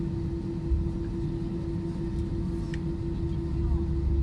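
Airbus A320 cabin noise while taxiing: a steady engine and airflow hum with one constant tone, and a low rumble that grows louder near the end.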